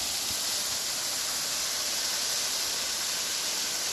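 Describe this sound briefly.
Waterfall pouring over rocks into a shallow pool: a steady, unbroken rush of falling water, with a few faint low bumps.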